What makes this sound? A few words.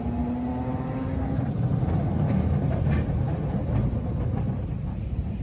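tram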